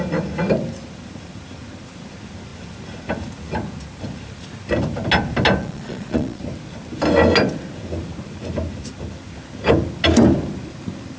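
Full-floating rear axle shaft being slid into a 1977 Ford F250's rear hub and turned by hand to seat its splines: scattered metal clicks and scraping, with several sharper metal clunks in the second half as the flange goes home against the hub.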